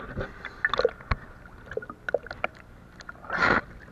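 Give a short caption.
Seawater sloshing and splashing against a camera held at the waterline.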